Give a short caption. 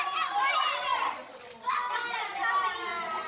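Several young children's voices talking and chattering over one another.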